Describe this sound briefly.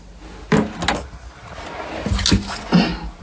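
Handling noise.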